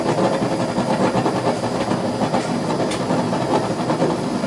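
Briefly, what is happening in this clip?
Propane forge burner running with a steady hiss.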